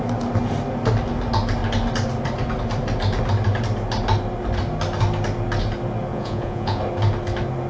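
Typing on a computer keyboard: a run of irregular keystroke clicks, several a second, as a short list of names is keyed in.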